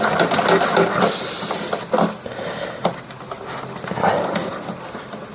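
Light clicks and rubbing of a hand working at a stiff Molex plug in an opened DVD player, with one sharper click about two seconds in.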